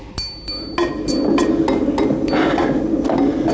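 Irregular sharp knocks and clinks, some with a short bright ring, coming closer together from about a second in.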